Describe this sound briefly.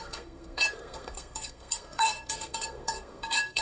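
A spoon tapping again and again against a bowl as pumpkin seeds are shaken out onto a plate.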